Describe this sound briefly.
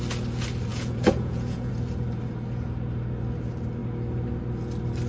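Plastic food packaging crinkling as it is torn open, with a few clicks.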